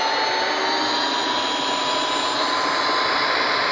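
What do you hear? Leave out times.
Hilti SF 6H-A22 cordless hammer drill running in reverse, backing a 10-inch lag screw out of a log.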